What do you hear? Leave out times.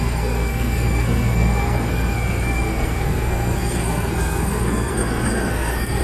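Jet aircraft noise.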